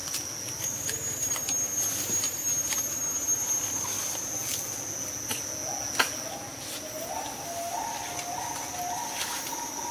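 Steady high-pitched drone of insects. A single sharp click comes about five and a half seconds in, a few faint thin calls follow, and a brief louder high squeak sounds near the end.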